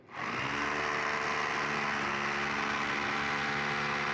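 Electric drill starting up about a third of a second in and running steadily, drilling at the base of a steel solar-panel stand into the concrete roof.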